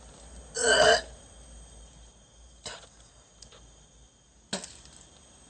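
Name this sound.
belch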